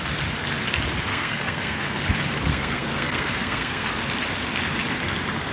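Steady rushing noise of wind buffeting a phone microphone as it is carried along on a moving bicycle, with a low rumble and one short bump a little over one and a half seconds in.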